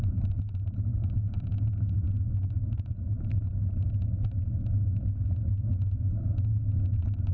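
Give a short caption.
Steady low rumble of a bicycle rolling fast over a rough, muddy dirt trail, picked up through a handlebar-mounted camera, with frequent small rattles and knocks from the bumps.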